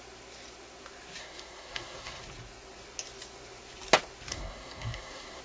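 A metal jukebox selector chassis being handled and shifted on a workbench: light clicks and rattles, one sharp metallic click a little after three and a half seconds in, then two dull thumps as it is set down. A steady low hum runs underneath.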